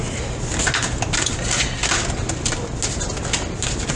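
A deck of affirmation cards being shuffled by hand: a run of soft, irregular card flicks.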